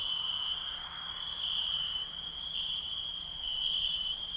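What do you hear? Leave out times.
Crickets chirping in a steady night chorus.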